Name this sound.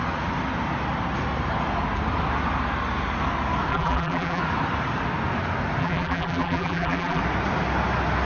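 traffic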